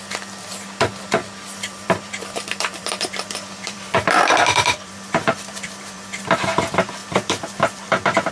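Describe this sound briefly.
A spoon scraping and tapping against a ceramic baking dish as mashed potato is pressed and spread in it. Irregular light clicks.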